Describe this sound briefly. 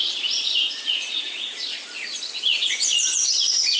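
Songbirds singing.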